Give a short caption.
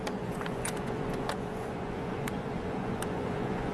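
A steady machine hum with one constant tone, like a fan running, under scattered light clicks and taps from acrylic being brushed onto a fingernail.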